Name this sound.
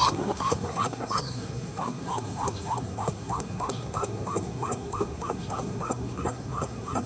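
rat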